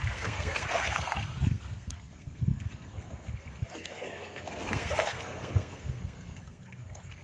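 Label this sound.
background soundtrack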